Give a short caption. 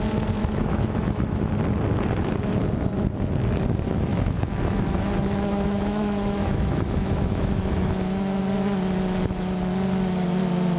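Multirotor drone's motors and propellers whining steadily over wind rush on its onboard microphone, the pitch shifting and wobbling as the motors change speed.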